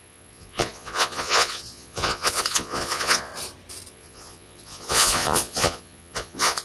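Sheets of craft paper and cardstock rustling and sliding against one another as they are leafed through by hand, in short irregular scrapes.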